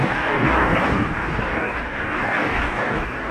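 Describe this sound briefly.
Wind buffeting the microphone of a cyclist's camera while riding, with road traffic passing close by.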